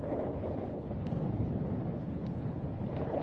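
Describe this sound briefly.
Wind rushing over the camera microphone while snowboarding downhill, mixed with the board scraping and hissing over the snow.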